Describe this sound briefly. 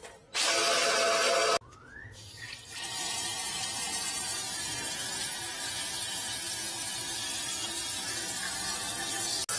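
Flex-shaft drain-cleaning machine running, its spinning cable working inside the drain pipe to break up leftover cement. It makes a steady whirring hiss that shifts in pitch and loudness several times.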